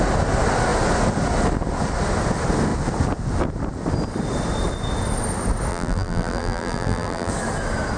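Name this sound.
siren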